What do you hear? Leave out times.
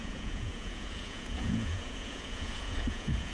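Whitewater rapids rushing around a kayak running a steep rocky drop, heard close up, with water and wind buffeting the camera's microphone as a low rumble.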